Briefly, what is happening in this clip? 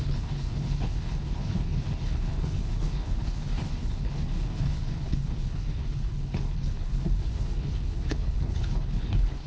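Steady low rumble of a car driving, its engine and road noise heard from inside the cabin, with a few faint ticks here and there.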